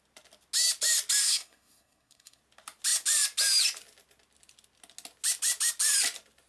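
Small cordless screwdriver driving the screws of a generator's access cover, in three runs of short trigger bursts. The motor whines up and sags in pitch as each screw seats.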